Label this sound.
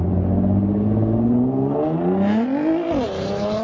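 car engine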